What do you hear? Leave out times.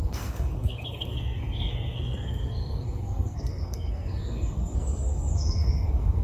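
Woodland birds chirping and warbling in short phrases over a low steady rumble.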